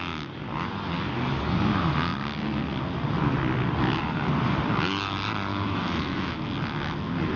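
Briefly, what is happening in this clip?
Several dirt bikes racing on a supercross track, their engines revving up and down over one another as they pass.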